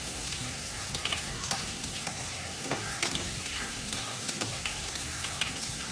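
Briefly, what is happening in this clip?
Batter-coated baby corn pieces deep-frying in hot oil in a kadai on their first fry: a steady sizzle with constant fine crackling pops.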